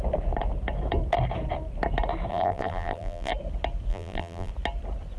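Irregular sharp clicks and taps on a wire-mesh rabbit hutch, two or three a second, over a low rumble of handling noise on the microphone.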